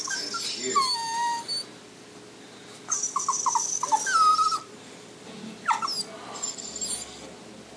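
Dachshund whining and whimpering in thin, high, gliding tones, in spells: a drawn-out whine at the start, a run of short quick whimpers around the middle, and one sharp falling whine about six seconds in. The dog is sore from its yearly vaccinations.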